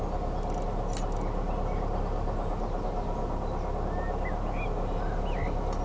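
Narrowboat's diesel engine running steadily with a low hum while cruising, with a few faint bird chirps about four to six seconds in.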